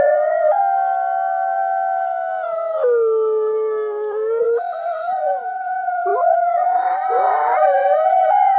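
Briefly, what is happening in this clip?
Several wolves howling together in overlapping long howls.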